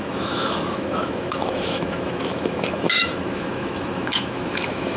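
Metal spoon and fork scraping and clinking on a ceramic plate while scooping rice, with a few sharp clinks. The one about three seconds in rings briefly.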